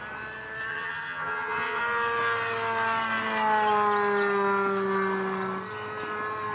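OS 65LA two-stroke glow engine on a radio-controlled model airplane flying past, a steady buzzing note that grows louder toward the middle and then fades. Its pitch slides slowly down as the plane passes.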